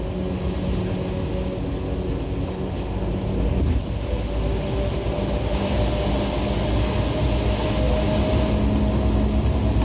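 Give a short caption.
Tokyu 8500 series electric train running: a steady rumble of wheels on rail with several motor whines.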